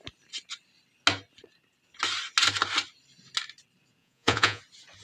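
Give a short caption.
Metal meat grinder parts handled and taken apart: scattered short clinks and knocks.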